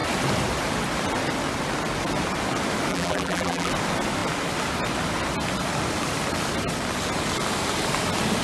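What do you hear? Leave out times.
Floodwater of the swollen Kyll river rushing past in a steady, even rush.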